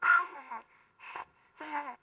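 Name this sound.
baby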